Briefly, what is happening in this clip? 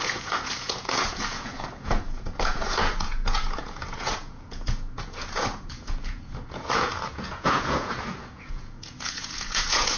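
Plastic and foil trading-card pack wrappers crinkling and tearing open, in quick crackly bursts.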